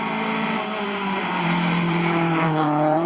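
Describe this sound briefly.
Competition car engine running hard at high revs.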